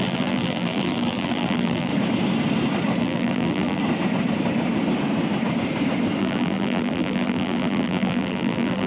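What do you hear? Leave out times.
Passenger train led by a diesel locomotive passing close by, with engine noise and the rumble and clickety-clack of coach wheels over the rails.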